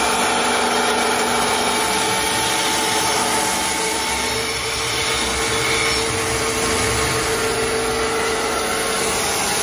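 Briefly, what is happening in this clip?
CNC wood lathe running, its motors humming as a sanding wheel polishes a turning wooden spindle.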